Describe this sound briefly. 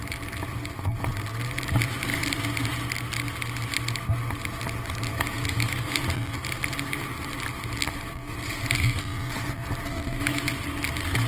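Ski-Doo snowmobile engine running steadily under way, heard from a helmet-mounted camera, with an even hiss and scattered small ticks over it.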